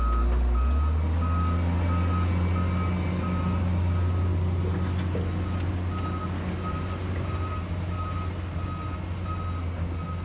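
Reverse alarm of a heavy diesel vehicle beeping at about two beeps a second, one steady high tone, over the engine's steady low running.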